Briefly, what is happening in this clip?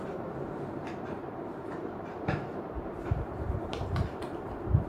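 Fingers rubbing and working through long hair at the scalp: soft rustling with a few sharp clicks, over a steady background hiss.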